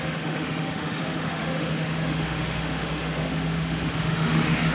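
Heavy diesel engine of a Cometto girder transporter running steadily, a constant low hum under an even wash of noise.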